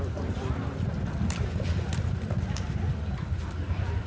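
Horse hooves thudding on arena dirt, an uneven run of dull hoofbeats with a few sharper clicks.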